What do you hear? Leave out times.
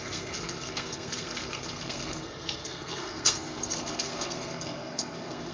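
Tamarind pulp squeezed by hand in a plastic strainer, wet squelching and juice dripping into the pan, over a steady low hum.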